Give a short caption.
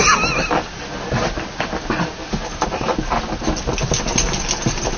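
Small dog making short scattered vocal noises while squirming and rolling on its back on carpet.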